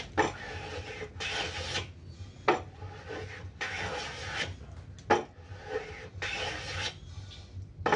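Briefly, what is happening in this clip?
Electric hand planer running while it shaves a wooden board, its motor whine wavering in pitch as the blade cuts.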